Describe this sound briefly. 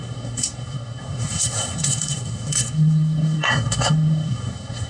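Light scraping, tapping and clicking against a round metal cake pan as a steamed cake is worked loose from it.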